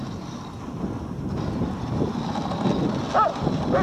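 Dog sled running over snow: a steady rushing hiss of the runners with wind on the microphone. Near the end come a few short, wavering, high-pitched calls.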